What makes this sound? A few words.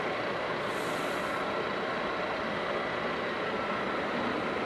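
fire engine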